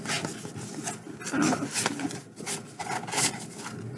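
Rustling from a printed book cover being unfolded and handled: a string of short, dry rustles, about half a dozen.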